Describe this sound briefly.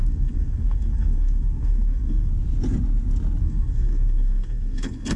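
Car engine running as the car drives slowly over rough ground, a steady low rumble heard from inside the cabin.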